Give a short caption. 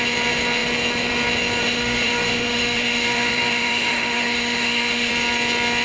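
The electric motor and propeller of an E-Uhu radio-controlled model plane running at a steady speed, heard from on board: a steady whine of several tones that holds the same pitch throughout.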